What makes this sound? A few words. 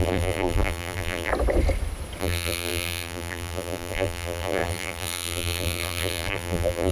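kayak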